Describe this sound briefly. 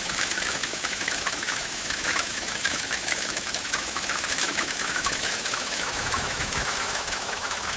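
Hail falling: a steady, dense patter of small hailstones striking the lawn, pavement and front steps.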